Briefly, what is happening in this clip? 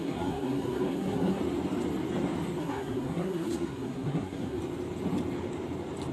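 Passenger train carriage running at speed, heard from inside.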